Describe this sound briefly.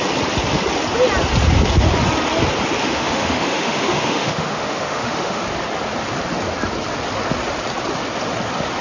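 Shallow river rushing steadily over stones and a rocky riffle.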